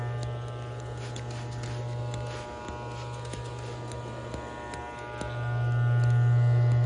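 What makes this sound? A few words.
hair clipper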